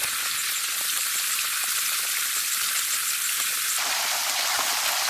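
A steady, rain-like hiss with fine, pattering ticks. About three and a half seconds in it fills in lower and its tone shifts slightly.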